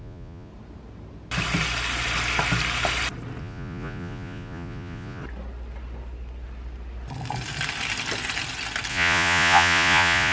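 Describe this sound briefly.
Meat sizzling on a hot grill pan and in a cast-iron skillet, heard in several short bursts that start and stop abruptly, with quieter stretches between.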